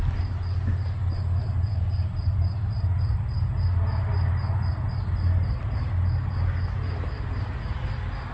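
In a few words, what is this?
cricket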